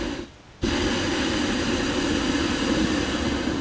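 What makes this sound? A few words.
balloon burner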